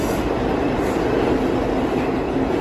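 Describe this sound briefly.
R142 subway train pulling out of an underground station, a steady rumble of wheels on rail with a rhythmic clatter over the rail joints.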